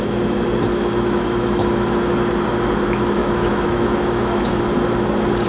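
Steady low hum of room or appliance noise with a faint high whine, and one faint click about one and a half seconds in.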